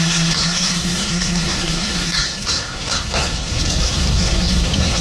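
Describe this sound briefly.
Sliced beef sizzling in hot oil in a wok over high heat, searing while a spatula stirs and scrapes it, with a few sharp clicks of the spatula against the wok.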